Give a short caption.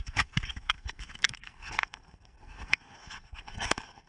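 Footsteps on soggy wet grass and mud, with the knocks and rubbing of a body-worn camera, coming in uneven clumps.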